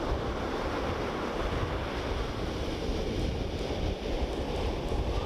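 Ocean surf and wind: a steady rushing noise with a deep rumble underneath.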